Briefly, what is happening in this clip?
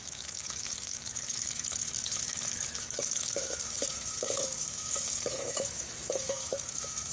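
Green chillies and other pieces frying in hot oil in an aluminium pot, a steady hissing sizzle that starts suddenly as they drop in: the tempering stage of a curry.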